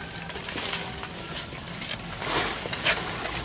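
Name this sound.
birds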